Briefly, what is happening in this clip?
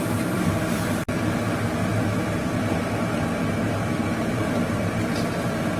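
Stir-frying at a wok station: a steady roar and hiss of the gas burner.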